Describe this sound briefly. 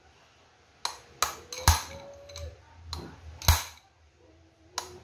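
Metal hand tools and drill bits clinking and clanking as they are picked up and set down on a tool-strewn workbench. There are about a dozen separate sharp clanks at irregular intervals, some with a short metallic ring.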